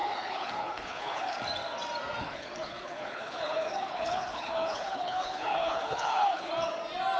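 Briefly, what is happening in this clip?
A basketball being dribbled on a hardwood gym floor during live play, with sneakers squeaking as players cut and a steady murmur of crowd voices in the echoing gym.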